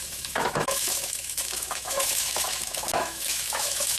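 Garlic scapes and bell pepper strips tipped into a hot pan of frying garlic cloves, landing with a couple of loud clatters a little over half a second in, then sizzling as they are stir-fried with a spatula.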